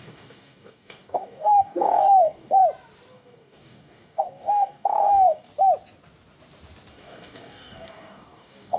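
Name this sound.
dove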